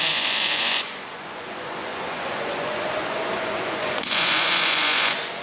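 Two short arc welds on thin 16-gauge steel tube, likely tacks, each a loud hiss about a second long: one at the start and one about four seconds in. A quieter hum runs between them.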